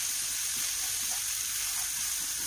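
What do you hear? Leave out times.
Chicken, shrimp, sausage and carrot pieces sizzling in hot oil in a wok as they are stir-fried with a plastic spatula: a steady hiss, with a few light knocks of the spatula against the pan.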